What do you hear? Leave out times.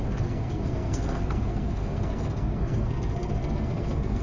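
Steady low rumble of a moving vehicle heard from inside.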